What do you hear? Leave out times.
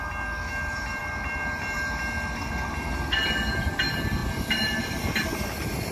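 Railway crossing bell ringing steadily as two CN GE ET44AH diesel locomotives running light approach and pass.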